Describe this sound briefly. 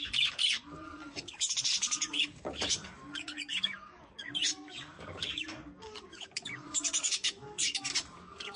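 Budgerigars chattering in many quick, sharp chirps in bursts, the agitated calls of birds fighting.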